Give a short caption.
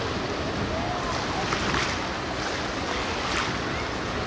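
Steady rush of water and wind heard aboard a catamaran ferry under way, with no sudden events.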